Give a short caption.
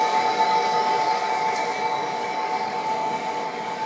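Baileigh column-type circular cold saw cutting through a metal workpiece under coolant, a steady whine with a bright cutting hiss.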